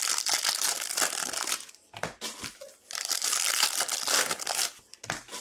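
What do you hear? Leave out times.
Foil and plastic trading-card pack wrappers being torn open and crinkled by hand. It starts as lighter rustling.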